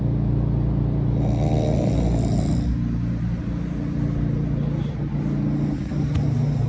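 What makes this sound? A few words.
snoring person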